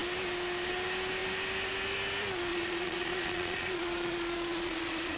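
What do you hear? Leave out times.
Suzuki GSX-R750 inline-four sportbike engine running at steady high revs under way, with heavy wind rush over the microphone.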